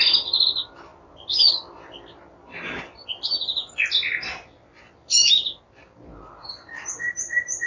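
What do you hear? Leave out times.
Chorus of European finches (goldfinch, greenfinch and siskin) singing. Bursts of bright twittering, short whistled notes and fast trills follow one another, with brief pauses between phrases.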